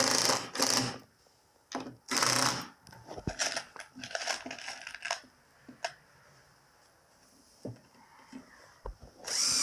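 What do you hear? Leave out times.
DeWalt cordless drill-driver run in three short bursts against a rusted sheet-metal panel, with a few light knocks and scrapes of metal between them. The first burst is the longest and its motor whine falls in pitch as the trigger is let off.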